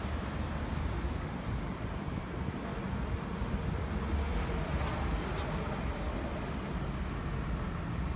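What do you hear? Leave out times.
Busy city-street road traffic: engines and tyres of passing cars and buses in a steady rumble.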